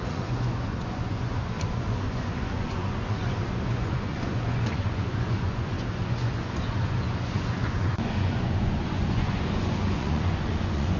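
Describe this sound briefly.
Outdoor city ambience.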